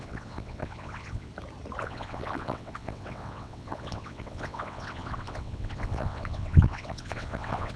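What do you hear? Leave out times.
Small waves lapping and splashing against the hull of an Intex Challenger K1 inflatable kayak, in irregular little slaps.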